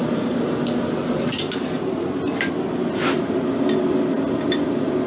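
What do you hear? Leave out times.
Hand hammer striking a hot nail held in a steel nail header on an anvil, heading the nail.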